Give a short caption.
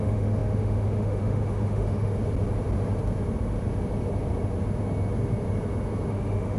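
Car driving at motorway speed, heard from inside the cabin: a steady low hum of engine and tyre road noise.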